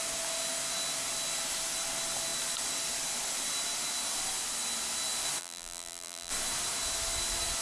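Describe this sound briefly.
Electric paint sprayer running steadily as paint is sprayed onto a ceiling.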